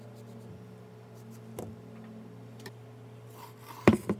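Steady low hum with a few faint clicks, then, about four seconds in, a glass blender jar is set down on the countertop with two quick knocks.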